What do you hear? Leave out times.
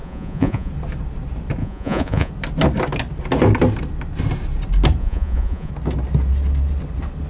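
Minks scrabbling and rummaging inside a wooden cupboard.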